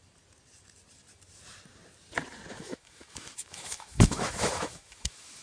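Handling noise from a phone being moved by hand: faint room tone, then rustling and rubbing close to the microphone, loudest about four seconds in, and a short sharp knock about five seconds in.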